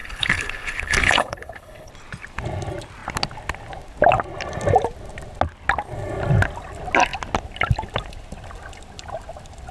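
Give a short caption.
Water sloshing, gurgling and splashing around a helmet or body-mounted action camera on a snorkelling spearfisherman, switching between underwater and surface. It is broken by irregular sharp splashes and knocks.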